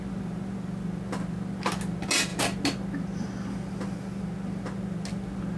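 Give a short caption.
Small metal parts and hand tools clinking and clattering as they are handled on a workbench.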